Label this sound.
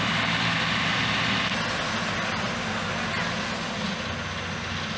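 machinery engine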